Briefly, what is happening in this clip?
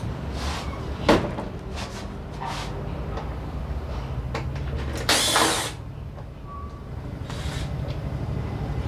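Workshop handling noises while fitting heated grips to a motorcycle's handlebars: scattered clicks and knocks and two short hissing, scraping bursts.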